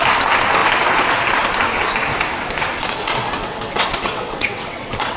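Badminton rally: rackets strike the shuttlecock with sharp cracks roughly once a second, and players' feet slap the court. Crowd noise from the hall is mixed in, loudest in the first couple of seconds.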